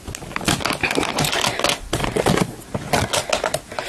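Metal latches and lock hardware of a Caboodles train case clicking and rattling as they are handled and opened: a quick, irregular run of sharp clicks.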